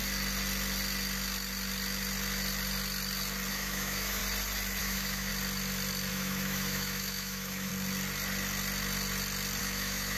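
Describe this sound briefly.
DeWalt portable band saw running steadily as its blade cuts through a rusted black iron pipe fitting: a constant motor whine with a rasping haze of the blade on the metal.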